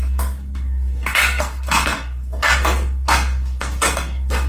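Stiff plastic blister packaging being cut and pried open with a knife: a run of five or six crackling strokes, about two a second, with sharp snaps of the plastic on the loudest ones.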